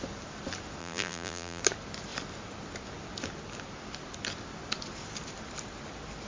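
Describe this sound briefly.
Plastic spoon clicking and scraping against a paperboard food tray while mixing sauce into tofu.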